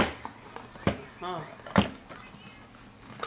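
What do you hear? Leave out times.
Hard plastic clicks and knocks from a camera battery and travel charger being handled and fitted back into their cardboard box.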